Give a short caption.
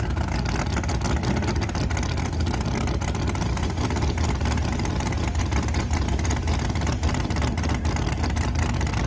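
Drag car's high-powered engine idling loudly and steadily at the starting line.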